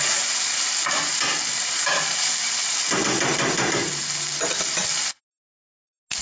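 Ginger-garlic paste, bay leaves and dried red chillies sizzling in butter and oil in a stainless steel sauté pan, frying off the raw taste of the garlic and ginger, while a metal slotted spatula scrapes and taps the pan as it stirs. The sound cuts out completely for about a second near the end, then resumes.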